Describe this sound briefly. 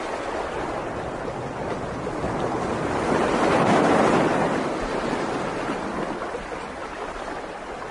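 Ocean waves breaking in surf.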